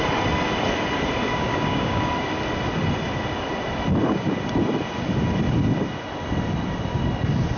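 TransPennine Express passenger train running away along the line, its wheels rumbling on the rails under a steady high whine. The whine dims about halfway through.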